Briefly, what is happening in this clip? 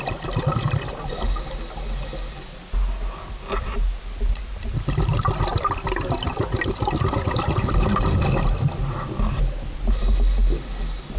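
Scuba diver breathing through a regulator underwater.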